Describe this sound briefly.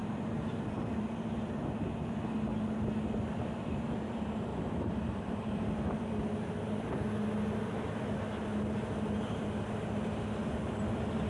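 Scania 164L 580's V8 diesel engine running on a downhill run, heard from inside the cab as a steady drone with road noise.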